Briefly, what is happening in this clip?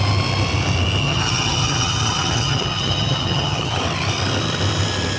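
Electric mini chopper's motor running at speed, grinding shallots, garlic, candlenuts, chilli and spices into a smooth paste.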